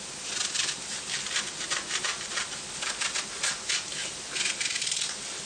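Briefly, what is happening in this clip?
Kitchen knife slicing a zucchini lengthwise into thin strips on a wooden board: faint, scattered scraping strokes, some in quick clusters.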